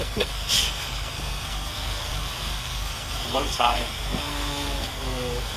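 A motor cruiser's engine running, a steady low rumble under a light even hiss, with a drawn-out spoken word a little before the middle.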